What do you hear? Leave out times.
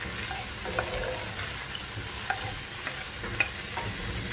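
Wooden spatula stir-frying boiled elbow macaroni in a non-stick pot: a steady frying sizzle with frequent light clicks and knocks of the spatula against the pan and pasta.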